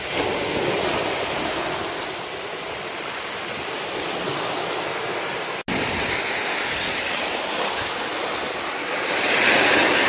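Waves washing on a shingle beach, with wind on the microphone. The sound drops out for an instant just before halfway at an edit, and the surf swells louder near the end.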